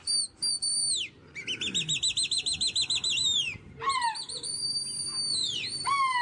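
Loud, shrill whistling by pigeon flyers to their flock. A few short rising whistles come first, then a warbling trill about two seconds in, then long held whistles that slide down in pitch at their ends, with a second, lower falling whistle joining after about six seconds.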